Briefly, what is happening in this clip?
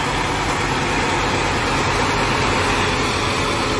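Heavy articulated truck pulling a long extended trailer, passing close by: a steady engine drone under a tyre hiss on wet tarmac.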